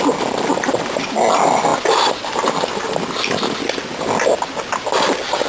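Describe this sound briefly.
Pug chewing and working its mouth on a piece of gum, with irregular smacks and clicks.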